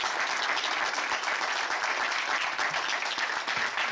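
A small crowd applauding with dense, steady hand clapping.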